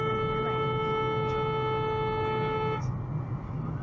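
Car horn held down in one long, steady blast that cuts off suddenly about three seconds in, sounded as a warning at a driver cutting into the lane. Road and engine noise of the moving car runs underneath.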